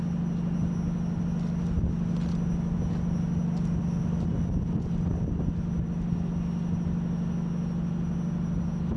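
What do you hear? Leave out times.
Stainless-steel TEE passenger coaches rolling past on the track, with a steady low hum and a few faint clicks from the wheels.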